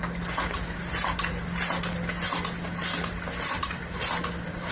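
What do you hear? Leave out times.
Floor-standing bicycle pump being worked by hand to inflate a tyre.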